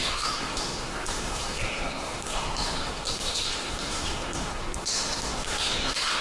Baggböle kraftverk, Umeå. Raindrops from leaking roof#1
Baggböle kraftverk
Recorded inside the abandoned turbine sump whilst raining outside. Drips from leaking roof.